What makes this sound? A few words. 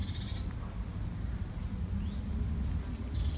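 songbird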